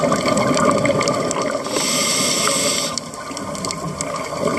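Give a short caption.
Scuba diver breathing through a regulator underwater.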